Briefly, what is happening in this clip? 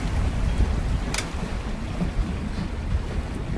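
Motorboat engine running at low speed with water noise.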